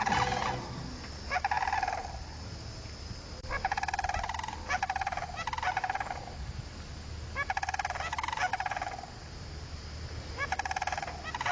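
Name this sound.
crane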